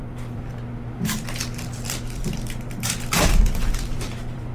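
Foil wrapper of a trading-card pack crinkling in the hands, then torn open with a sharp rip about three and a half seconds in, followed by brief crackling.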